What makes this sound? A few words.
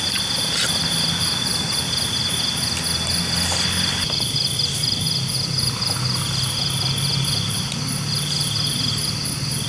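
insects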